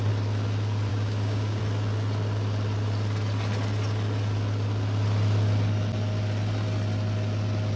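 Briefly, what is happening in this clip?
Sumitomo HA60C asphalt paver's diesel engine running steadily with a deep, even hum.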